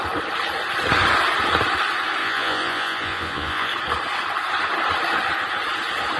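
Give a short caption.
Rough water rushing and splashing along a sea kayak's hull and paddle as it surfs a tide race.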